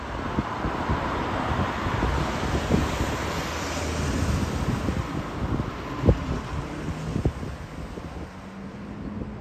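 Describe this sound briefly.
Wind buffeting the microphone.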